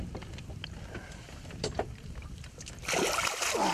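A pike held in the water at a boat's side kicks free of the angler's hand and swims off, making a loud splash about three seconds in. Before it there are only soft water sounds and a few small knocks.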